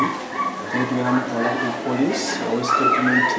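A man speaking, with short high whines over his voice and a longer rising-then-falling whine near the end.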